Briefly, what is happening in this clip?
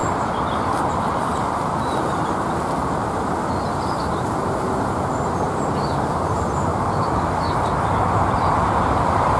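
Small birds chirping faintly now and then over a steady background hiss.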